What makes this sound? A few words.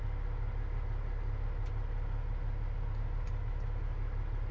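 truck engine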